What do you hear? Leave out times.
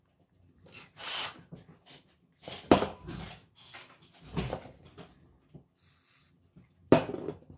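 Scattered handling noises from cleaning a small circuit board by hand: a few short hissy rubbing or scrubbing sounds and a few sharp knocks, with quiet gaps between.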